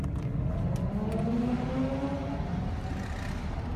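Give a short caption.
Car engine and road noise heard from inside the cabin while driving.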